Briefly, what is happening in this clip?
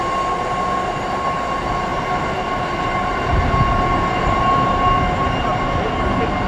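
Train running past on the line, a steady whine of several held tones over the rumble of the running gear.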